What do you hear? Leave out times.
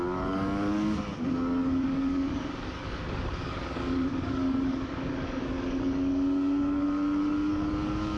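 Beta RR two-stroke enduro motorcycle engine pulling through the gears.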